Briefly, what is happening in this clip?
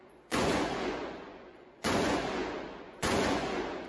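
Sig Sauer M400 AR pistol firing single semi-automatic shots on an indoor range.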